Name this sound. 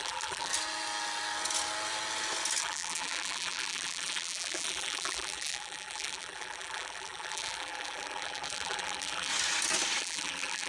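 toy car track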